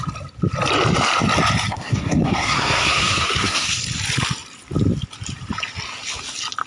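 Water splashing and streaming off a wet cast net as it is gathered up and lifted out of shallow muddy water, with a few knocks among the splashes. It goes much quieter about four and a half seconds in, leaving only a few soft knocks.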